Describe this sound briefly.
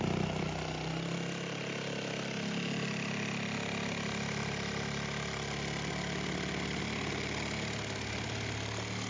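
Makita DJR186Z cordless reciprocating saw, a brushed-motor 18 V model, running at speed as its blade saws steadily down through a stack of 6 mm plywood sheets.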